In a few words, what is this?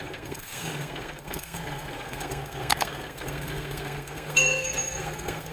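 diesel engine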